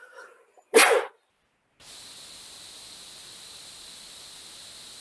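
A faint murmur, then one short, loud burst of noise about half a second in, then a steady hiss like line static from about one and a half seconds in.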